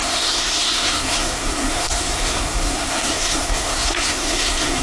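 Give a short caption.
Stiff paper certificates being handled and leafed through.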